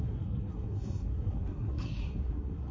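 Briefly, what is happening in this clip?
Road vehicle running steadily: a continuous low rumble of engine and tyre noise.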